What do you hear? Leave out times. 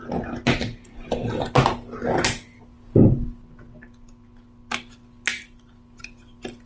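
Small steel balls rolling down marble-run ramps.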